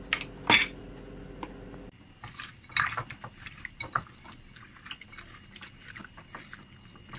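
A hand squishing and turning chicken pieces in a bowl of soy-sauce marinade: a run of small, irregular wet squelches and clicks. Two sharp taps come about half a second and half a second in.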